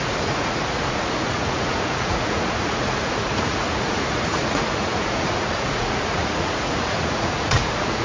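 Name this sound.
river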